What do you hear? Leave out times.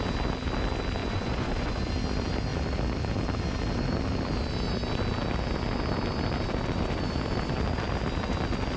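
3DR Iris+ quadcopter's four electric motors and propellers whining steadily in flight, heard from the drone's own camera, with a low rumble of wind on the microphone.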